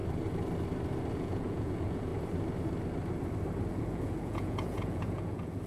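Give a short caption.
Hino Blue Ribbon bus's M10U diesel engine heard from inside the passenger cabin, pulling loudly with a heavy howl.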